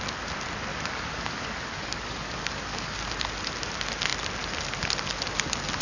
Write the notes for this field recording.
Going back to my hone from daily walk.